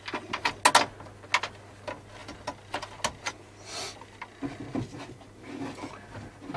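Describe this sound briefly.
Plastic radio dash-kit bracket being handled and fitted into a pickup's dash opening: irregular clicks and knocks of plastic on plastic, with some rubbing in between.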